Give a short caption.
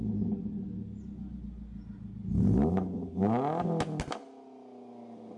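Stage 2 tuned Suzuki Jimny's naturally aspirated 1.5-litre K15B four-cylinder, revved at standstill through a BAR Exhausts full system with 1.5-inch headers and twin centre-exit tips. There are five sharp throttle blips.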